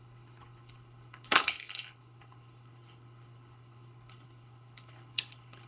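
A sharp clatter of small hard objects being handled comes about one and a half seconds in, with a few smaller clicks after it, then a single light click near the end.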